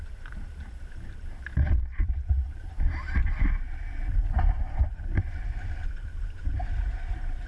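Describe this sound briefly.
Wind buffeting the microphone of a camera on the deck of a sailboat under sail, a continuous low rumble, with water washing along the hull.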